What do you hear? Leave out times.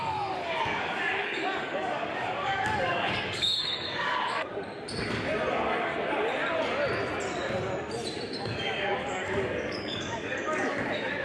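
Basketball game sounds in a gym: a ball bouncing repeatedly on the hardwood court, mixed with shouting voices of players and spectators, all echoing in the large hall.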